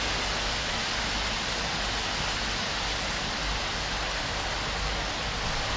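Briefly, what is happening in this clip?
Hailstorm: hail and rain falling in a steady, even hiss.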